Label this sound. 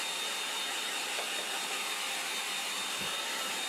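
hair dryer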